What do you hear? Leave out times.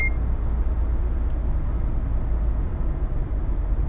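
Mercedes-Benz 190D 2.5 Turbo's OM602 five-cylinder turbodiesel running steadily at cruising speed, heard from inside the cabin as a deep drone with road noise.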